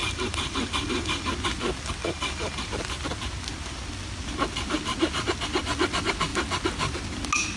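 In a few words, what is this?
hand saw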